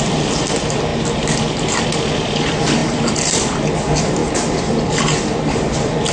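Close-up eating sounds of crispy fried black bass being chewed: soft wet mouth sounds with a scattering of short crisp clicks and crunches. A steady low hum runs underneath.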